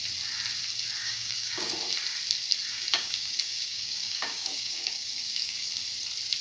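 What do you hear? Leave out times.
Hot oil sizzling with a steady hiss in the cups of a cavity pan as fried fritters are lifted out.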